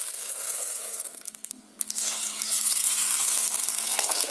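Dry split peas poured from a cup into an aluminium pot, a light rattling hiss as they land on the peas already in it; after a short pause about two seconds in, a stream of water splashes steadily into the pot over the peas.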